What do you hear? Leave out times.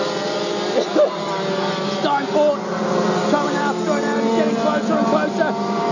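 A field of TAG racing karts' 125cc two-stroke engines running around the circuit, many engines overlapping and rising and falling in pitch as the drivers accelerate out of corners and back off for the next.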